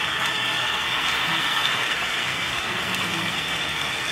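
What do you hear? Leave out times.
HO scale model freight trains rolling along the track: a steady whirring hiss of small wheels on rails with faint high steady tones over it.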